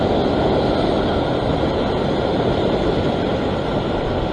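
Sea surf washing over a rocky shore ledge: a steady rushing noise with no breaks.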